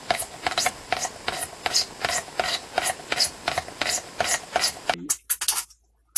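Chisel blade scraping around the wall of a plastic pipe, about four quick strokes a second, shaving the wall thinner; the scraping stops abruptly about four and a half seconds in. A few sharp clicks follow near the end.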